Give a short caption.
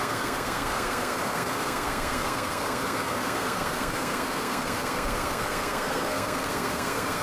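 Steady rushing noise of a SEAT Leon Cupra coasting down on a rolling-road dyno, in gear with the clutch engaged and off the throttle, as the rollers slow to measure drivetrain losses. Tyre and roller roar blends with a fan-like hiss, with a few brief louder moments.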